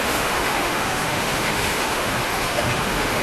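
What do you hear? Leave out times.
Heavy rain falling with a steady hiss.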